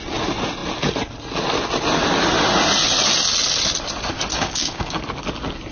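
A bag of river rock being poured out onto a bed of pebbles: a continuous clattering rush of small stones, loudest about halfway through and thinning to scattered clicks near the end.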